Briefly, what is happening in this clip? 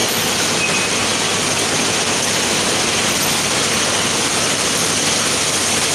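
A steady, even hiss with no clear events in it.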